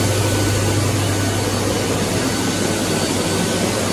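Blade-type hand dryer running at full power: a steady, loud rush of air over a low hum.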